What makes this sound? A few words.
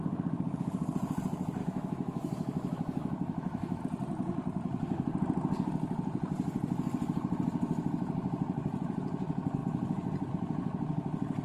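boat engine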